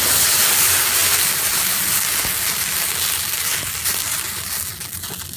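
Iron oxide and aluminium thermite burning with a steady hiss that slowly weakens, with scattered crackles in the last couple of seconds.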